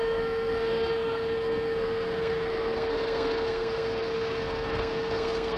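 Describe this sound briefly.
Electric motor and propeller of an Arrows Prodigy RC plane running at a steady high pitch, heard from on board the plane.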